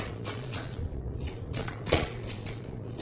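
Tarot cards being handled and shuffled: a run of quick papery flicks and taps, coming thickest near the end.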